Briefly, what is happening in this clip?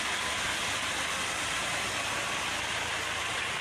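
Fire engine's diesel engine running as the truck drives slowly through a tight turn.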